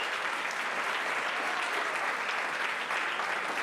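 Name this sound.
applause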